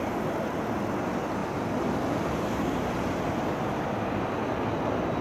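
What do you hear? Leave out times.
Steady city background noise.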